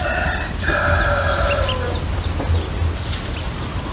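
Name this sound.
rooster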